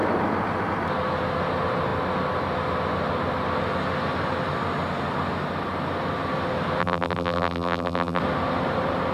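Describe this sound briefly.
Diesel engine and hydraulics of a Doosan crawler excavator running steadily while it digs out a ditch, with a whine whose pitch shifts a little as the arm works.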